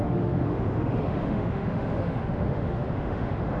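Motorcycle engines idling and rolling slowly across a petrol-station forecourt, a steady low rumble.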